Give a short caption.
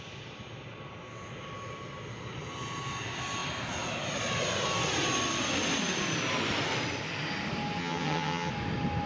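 Twin-engine turboprop airliner on its landing approach passing low overhead: a steady engine whine over a rushing drone that grows louder.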